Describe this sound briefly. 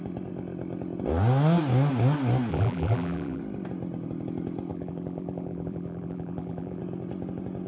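Husqvarna two-stroke chainsaw cutting into an oak trunk at full throttle, its pitch sagging and recovering under the load.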